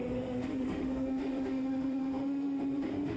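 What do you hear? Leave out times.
Recorded sound of a real electric train running: a steady motor hum that rises slightly in pitch, with irregular clicks of the wheels over rail joints.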